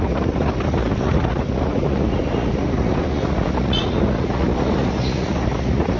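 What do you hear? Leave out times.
Steady rush of wind on the microphone over the road and engine noise of a two-wheeler riding along.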